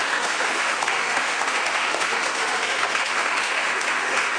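A room full of seated students applauding: steady clapping of many hands.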